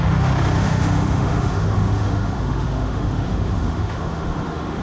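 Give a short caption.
Street traffic.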